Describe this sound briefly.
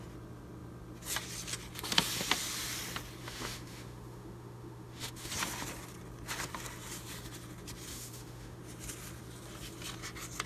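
Old, brittle paper coupon strips rustling and crinkling as fingers flip, bend and fold them, in uneven bursts.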